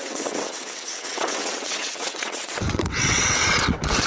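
Large clear plastic bag rustling and crinkling with small crackles. From about three seconds in the rustling is louder and fuller as the bag is handled.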